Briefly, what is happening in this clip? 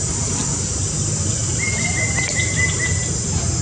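Steady high-pitched insect chorus.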